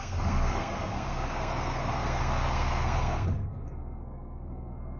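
Scania G410's 13-litre turbodiesel idling, heard loud through the open cab door. About three and a half seconds in, the door shuts with a single thud. After that the higher-pitched noise drops away and the engine carries on more quietly, muffled by the closed cab.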